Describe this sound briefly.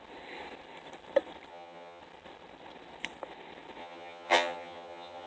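Fly-tying handling noise: soft rustling of thread and feathers and a few scattered sharp clicks and taps as fingers and a tool work the fly close by.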